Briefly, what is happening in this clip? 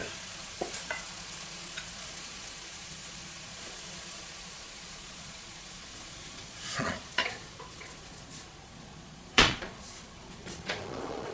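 A wooden spatula scraping and tapping fried dumpling pieces out of a hot nonstick frying pan onto a plate, with short clicks and scrapes, while the food in the pan still sizzles softly.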